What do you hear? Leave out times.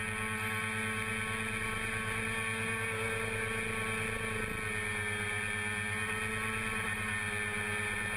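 1988 Honda CBR400RR's inline-four engine at high revs under race load, heard on board over wind rush.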